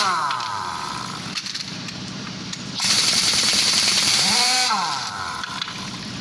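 Pneumatic impact wrench working the lug nuts of a truck wheel: it spins down at the start, then a loud run of hammering about three seconds in lasts some two seconds and ends with its pitch swooping up and back down. A steady low hum runs underneath.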